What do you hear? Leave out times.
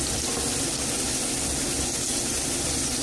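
Cubed potatoes frying in olive oil in a skillet, a steady sizzling hiss, with a few faint knocks and scrapes from wooden spatulas turning them.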